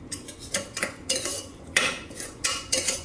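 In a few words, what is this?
spoon and bowl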